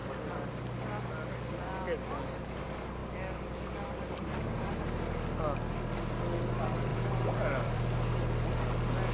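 A canal tour boat's motor runs steadily as the boat moves along the canal. About halfway through, its note shifts and grows a little louder. Faint voices are heard in the background.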